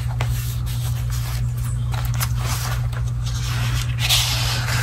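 Paper tags and card in a junk journal being handled: faint rustles and soft taps, with a louder brush of paper about four seconds in as the tags are drawn out of a pocket. A steady low hum runs underneath.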